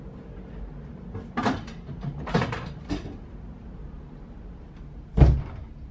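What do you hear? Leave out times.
A series of knocks and clacks from household handling: a metal folding clothes drying rack being moved and a door being opened and shut.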